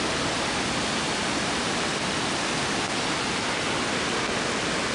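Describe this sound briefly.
Heavy rain falling steadily.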